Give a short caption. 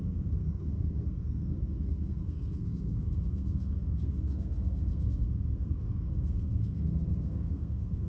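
Sharp clicks or snaps from hands working a man's hand and fingers during a massage.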